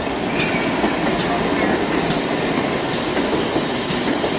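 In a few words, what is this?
train wheels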